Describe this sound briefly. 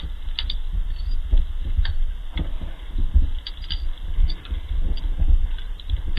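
Wood fire burning in a fireplace, crackling with irregular pops and snaps over a low steady rumble.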